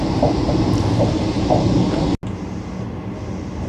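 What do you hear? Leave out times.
Laos–China Railway high-speed train running, heard from inside the passenger car: a steady rumble with a low hum.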